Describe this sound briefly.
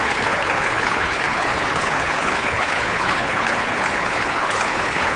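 A large concert-hall audience applauding, steady and sustained with no break.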